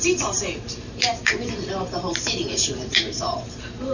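Knuckles being cracked by hands pressed together with the fingers interlaced: four sharp pops over about two seconds, the last the loudest, with faint television dialogue underneath.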